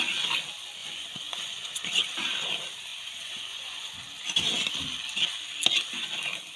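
Metal spatula stirring a thick chicken curry in an earthenware pot over a fire: wet squelching strokes every second or two over a steady sizzle, with a few sharp clicks. This is the final mixing of the finished chicken kosha.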